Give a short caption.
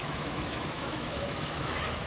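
Steady rush of a stream running through a narrow rock gorge, with wind buffeting the microphone and a few faint footsteps on wet stone steps.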